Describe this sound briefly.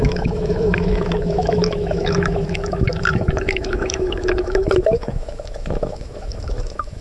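Sea water heard through a spearfisher's action camera going between underwater and the surface: a steady hum, with a few sharp splashes.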